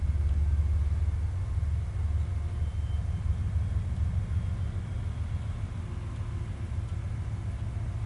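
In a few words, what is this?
locomotive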